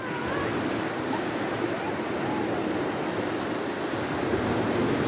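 Sea surf breaking and washing up the shore: a steady rush of waves that swells a little louder just after the start.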